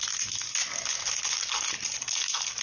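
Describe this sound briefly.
Foil booster-pack wrappers crinkling and trading cards rustling as they are handled, in irregular bursts of crisp crackle with quieter gaps.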